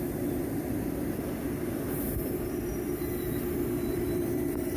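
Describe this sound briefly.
Long Island Rail Road M9 electric train coming to a stop.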